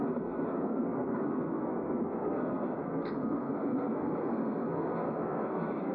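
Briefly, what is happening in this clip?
Steady rushing noise.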